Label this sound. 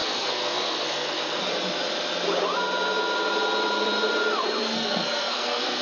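CNC router spindle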